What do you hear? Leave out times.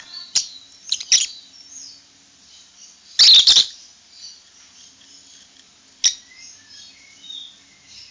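Yellow lovebird feeding at a plastic seed dish: sharp clicks of its beak on seeds and dish, some in quick runs, over faint soft chirps.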